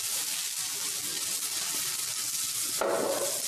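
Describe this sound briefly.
Fish fillet shallow-frying in butter in a non-stick pan, with a steady sizzle.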